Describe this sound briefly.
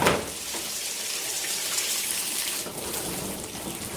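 Washing up at a sink: tap water running steadily.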